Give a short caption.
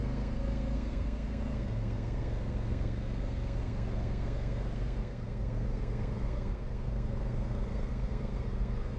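Honda Africa Twin's 1,100 cc parallel-twin engine pulling steadily at road speed, under a constant rush of wind noise on the handlebar-mounted camera's microphone.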